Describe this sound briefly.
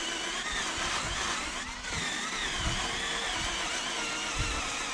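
A power tool's motor running steadily with a high whine that wavers in pitch.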